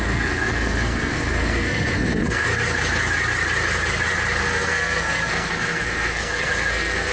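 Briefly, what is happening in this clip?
Mercedes-Benz 300D Turbo Diesel's five-cylinder turbodiesel idling steadily at a fast cold idle just after a cold start, with a steady high whine over the engine.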